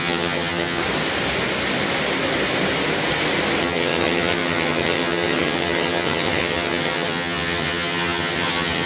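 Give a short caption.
N gauge model trains running on the layout: a Graham Farish Class 47 model locomotive and its freight wagons roll over the track with a steady, even rattle-hiss.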